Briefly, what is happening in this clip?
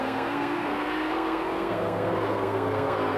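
Competition altered drag cars running at full throttle down the quarter mile, one of them powered by a 390 cubic inch Ford V8.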